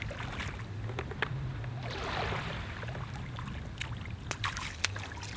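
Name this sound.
waves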